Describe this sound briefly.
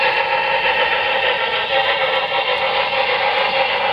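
Model freight train running along a layout's track.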